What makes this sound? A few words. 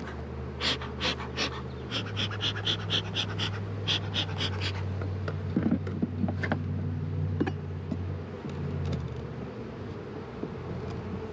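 bee smoker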